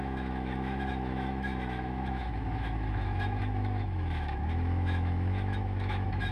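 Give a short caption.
Side-by-side UTV engine running under way at close range, its note dropping and climbing again several times as the throttle is eased off and reapplied.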